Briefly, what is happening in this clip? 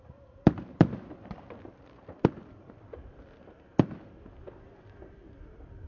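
Aerial firework shells bursting.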